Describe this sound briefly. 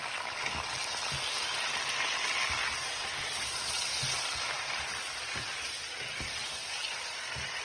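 Raw chicken pieces sizzling in hot oil with fried onions in a pot, stirred with a wooden spatula that knocks softly against the pot now and then.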